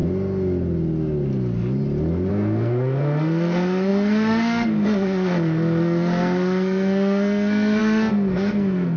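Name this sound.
car engine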